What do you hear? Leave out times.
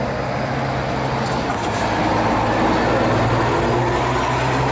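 Heavy diesel trucks pulling away and driving past, one after another, their engines climbing in pitch as they accelerate over tyre and road noise.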